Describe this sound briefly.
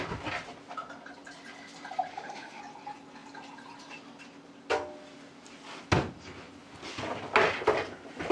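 Bottles, glasses and bar utensils knocking and clinking as a drink is made at a counter.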